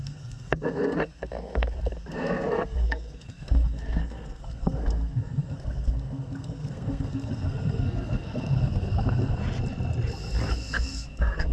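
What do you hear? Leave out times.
A scuba diver breathing through a regulator, heard through an underwater camera housing.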